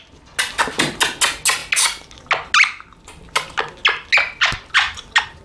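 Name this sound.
parakeet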